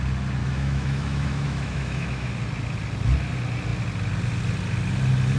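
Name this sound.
car engine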